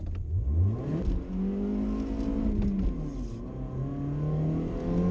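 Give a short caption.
BMW engine idling with a steady low drone inside the cabin.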